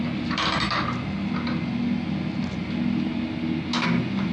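Metal clinks and rattles of an Allen key working the router's collet, a cluster about half a second to a second in and another near four seconds, over a steady low hum.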